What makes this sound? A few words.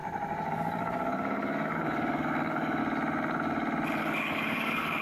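gramophone motor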